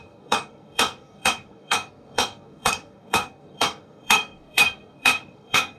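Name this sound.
hammer on anvil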